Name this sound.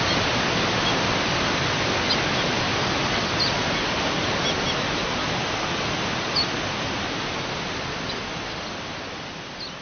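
waterfall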